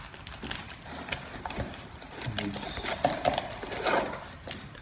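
Hands handling a cardboard camera box and its inner flaps and packing: light scattered taps and clicks, with a stretch of rustling about two and a half to three and a half seconds in.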